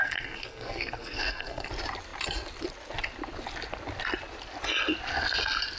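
Close-up eating sounds: fingers kneading rice and pork curry on a banana leaf and mouth sounds of chewing, with scattered sharp clicks.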